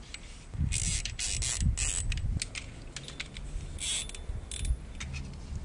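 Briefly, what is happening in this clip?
Hand assembly work on a motorcycle: scattered clicks, light metal clinks and scrapes from parts and hand tools.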